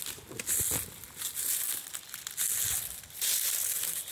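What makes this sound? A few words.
footsteps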